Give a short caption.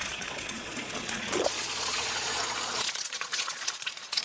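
Egg frying in hot oil in a nonstick pan: a loud, steady sizzle full of fine crackles.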